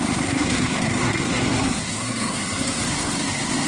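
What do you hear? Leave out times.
Petrol-engined abrasive disc rail cutter cutting through a steel rail: the small engine runs steadily under load while the disc grinds through the rail.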